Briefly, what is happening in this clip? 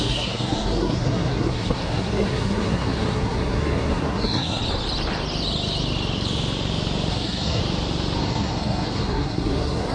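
Onboard sound of an indoor racing go-kart's petrol engine running hard, its pitch rising and falling with the throttle through the corners.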